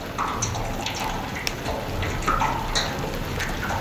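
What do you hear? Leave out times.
Rainwater dripping into a storm sewer below a cast-iron manhole cover.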